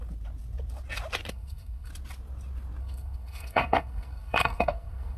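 Light rustling and handling noise as a nitrile glove is pulled on, then small pieces of pallet wood knocking together in the hands, with a few sharp clacks near the end.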